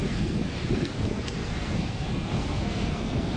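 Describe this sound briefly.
Strong wind buffeting the microphone with a steady low rumble, over ocean surf breaking and washing up the beach.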